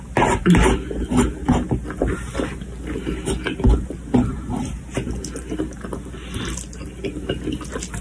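Soft eating sounds: chewing, with short clicks of a metal fork against the plate. The loudest clicks come in the first second, and another comes about four seconds in.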